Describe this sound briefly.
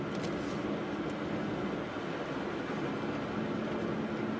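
Steady car cabin noise while driving: an even engine drone with tyre and road noise, heard from inside the car.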